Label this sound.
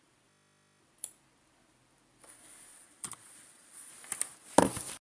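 computer mouse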